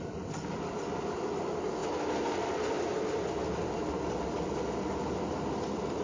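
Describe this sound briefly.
A train running.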